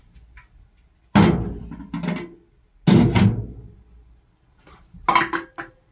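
Two loud metal clanks about a second and a half apart as a kettle and then a teapot are set down on top of a cylindrical metal heating stove, each ringing out briefly. Near the end come lighter clinks of tea glasses and a small metal bowl on a tray.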